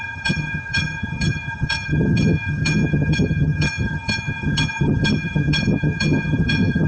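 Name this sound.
crossing bell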